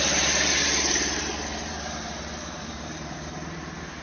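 Old military jeep driving past and pulling away, its engine loudest at the start and fading steadily as it moves off.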